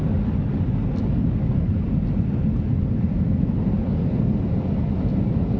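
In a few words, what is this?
car wash dryer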